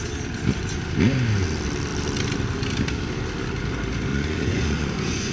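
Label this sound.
motorcycle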